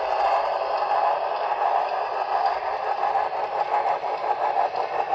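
HO-scale model passenger cars rolling past on the track: a steady, fast clatter and rattle of the wheels running along the rails.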